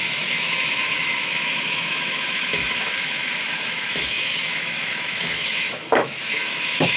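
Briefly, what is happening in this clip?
Hand tools and metal parts of a water pump motor being handled and clinking on a wooden workbench during reassembly.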